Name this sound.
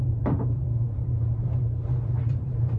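knock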